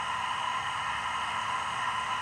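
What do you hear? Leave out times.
A steady high whine over a faint low hum.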